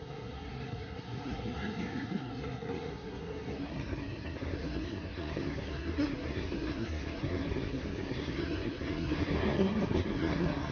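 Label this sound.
freight train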